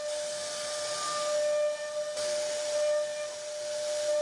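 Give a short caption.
CNC router spindle running at a steady high-pitched whine while the bit cuts grooves into a wooden panel.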